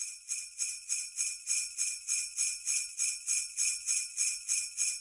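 Sleigh bells shaken in a steady rhythm, about four shakes a second.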